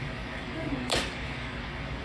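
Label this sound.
clicks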